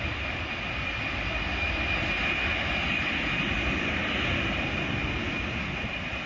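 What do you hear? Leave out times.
Y-20 transport aircraft's four turbofan engines running at takeoff power during its takeoff roll: a loud, steady jet roar with a strong high whine.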